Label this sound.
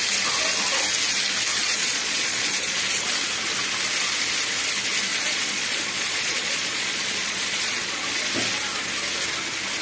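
frying chicken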